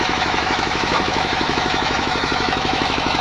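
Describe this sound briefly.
Single-cylinder stationary diesel engine running steadily, driving a homemade circular sawmill, with a steady ring from the spinning saw over the engine's rapid chugging.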